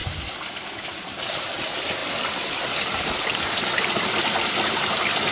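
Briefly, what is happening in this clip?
Water running under and behind the ice of a frozen waterfall.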